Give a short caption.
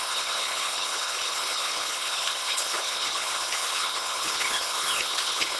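Steady, even hiss of kitchen background noise, with scattered light clicks and knocks of food preparation on a wooden cutting board and a plastic blender jar.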